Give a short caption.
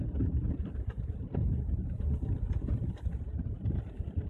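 Inside a Subaru's cabin while it drives over a rough, rocky dirt track: a low rumble from the tyres and engine, broken by frequent short knocks and rattles as the wheels hit stones and gravel.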